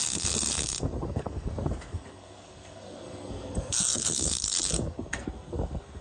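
MIG welder laying two short tack welds on a sheet-metal wheel tub, each a crackling, sizzling burst about a second long: one at the start and one about three and a half seconds in.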